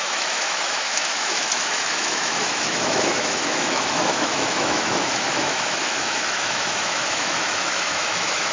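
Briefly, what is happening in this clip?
Hail and rain falling hard: a dense, steady patter of many small impacts on roofs and surfaces.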